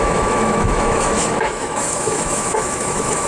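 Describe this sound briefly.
Minced garlic and chopped onion sizzling in hot oil in a nonstick frying pan, with the scrapes and taps of a wooden spatula stirring them.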